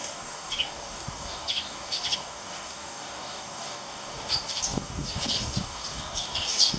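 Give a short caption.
Tree sparrows chirping: clusters of short, quick, high chirps that come and go, with a few low thuds.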